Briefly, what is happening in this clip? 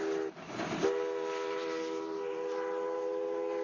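Steam locomotive's chime whistle sounding several notes at once in long blasts.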